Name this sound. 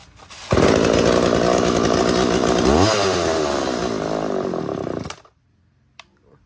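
chainsaw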